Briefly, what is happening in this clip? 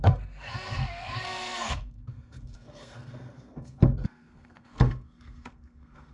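Clicks and knocks of plastic RC car chassis parts being handled and set down on a bench.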